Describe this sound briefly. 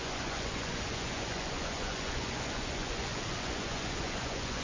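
Steady pink-type noise, an even, unchanging hiss spread across all pitches: the masking noise track of a subliminal affirmation recording.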